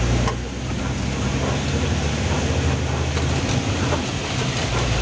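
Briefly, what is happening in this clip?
Truck's diesel engine running as it drives, heard from inside the cab, a low drone under road noise and light rattling.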